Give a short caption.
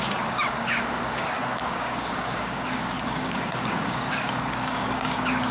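Gulls calling over and over in short, harsh calls above the steady, distant hum of a Fendt 720 tractor's engine.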